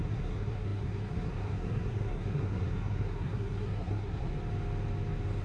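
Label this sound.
tractor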